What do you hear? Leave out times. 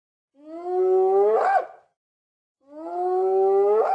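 Spotted hyena calling.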